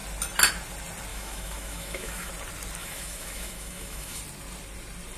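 Sprouted field beans (val) frying in a pan with a low, steady sizzle as they are stirred with a wooden spatula. A sharp knock comes a little under half a second in.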